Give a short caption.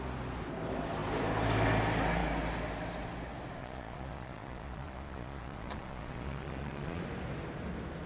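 Road traffic at a city junction.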